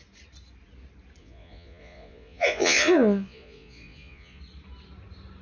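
A woman sneezes once, about two and a half seconds in: a sudden loud sneeze whose pitch falls away as it ends, set off by sneezing powder snuffed up her nose.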